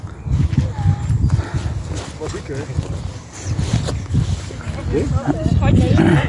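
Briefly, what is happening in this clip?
Indistinct voices of adults and children, not clear enough to be words, over irregular low rumbling on the microphone.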